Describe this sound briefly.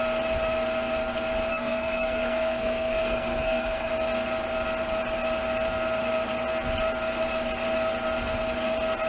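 Small metal bench lathe running steadily with a whining gear train while turning a brake rotor hub.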